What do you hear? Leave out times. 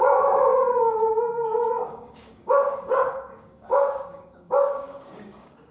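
A dog barking and howling: one short call.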